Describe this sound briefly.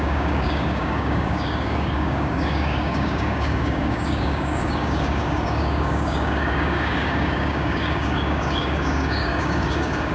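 Diesel freight locomotives running steadily as a long freight train moves slowly along the track.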